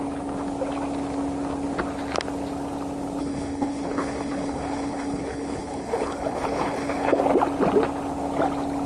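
Shimano Nasci 1000FB spinning reel being cranked steadily, a continuous gear whirr. A single sharp click comes about two and a half seconds in, and a flurry of small clicks and crackles around seven and a half seconds in.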